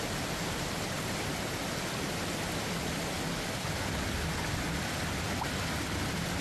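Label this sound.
water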